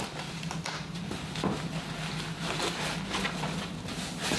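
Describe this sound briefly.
White cotton cushion cover and cushion rustling as they are handled, fabric rubbing and flapping with soft knocks, over a low steady hum.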